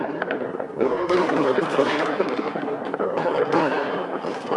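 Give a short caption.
Many fireworks bursting at once in a dense, unbroken run of overlapping bangs and crackling.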